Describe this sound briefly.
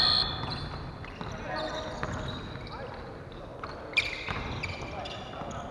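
Indoor volleyball being played: the ball being struck and hitting the floor, with players calling out to each other in a large, echoing gym hall.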